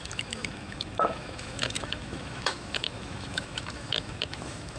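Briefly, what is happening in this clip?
Metal tongs clicking against a metal pot and a steel bowl as boiled chicken pieces are lifted out of broth, with broth dripping and splashing off the meat.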